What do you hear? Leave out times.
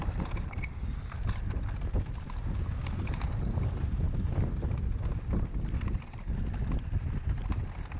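Wind rushing over the microphone of a mountain bike rider going down a trail, with the bike rattling and knocking over the bumps.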